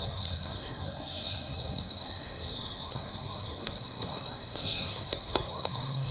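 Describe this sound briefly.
Crickets trilling steadily in a high, even chorus, with a few scattered sharp crackles from a small wood campfire.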